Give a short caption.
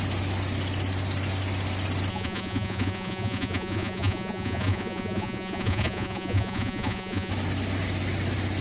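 Planalto PFP 600 x 800 forest wood chipper, a 505 hp machine, running steadily: a constant deep engine hum under a dense rushing noise, with a faint high whine that rises and falls slightly.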